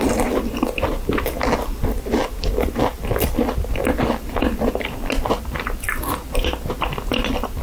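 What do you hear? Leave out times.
Biting and chewing Portuguese egg tarts (pastel de nata): the flaky puff-pastry shell crackles and crunches in irregular bursts, with soft chewing in between.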